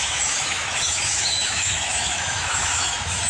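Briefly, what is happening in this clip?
A large flock of blackbirds calling at once: many short, high calls overlap into a steady, continuous chatter, over a low, steady hum.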